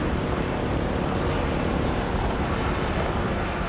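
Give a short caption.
Aerolite 103 ultralight's engine and propeller droning steadily, heard from the cockpit.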